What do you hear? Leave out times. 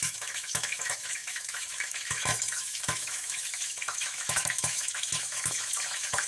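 Steady crackling and sizzling from the heating boiler, with many sharp irregular crackles and soft low thuds, like food frying.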